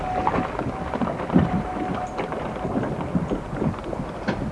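Wind buffeting the microphone over water rushing and splashing along a sailing dinghy's hull, with a thin steady tone that stops about two seconds in.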